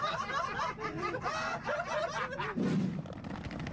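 Two men laughing loudly together in hearty, repeated bursts, then a short low thud about three seconds in.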